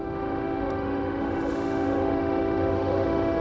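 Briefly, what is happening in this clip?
Approaching CSX diesel locomotive sounding its horn in two long blasts.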